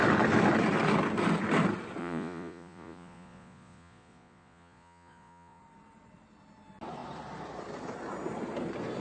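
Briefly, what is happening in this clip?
Diesel Ford F-250 pickup with a snowplow blade working a snowy driveway.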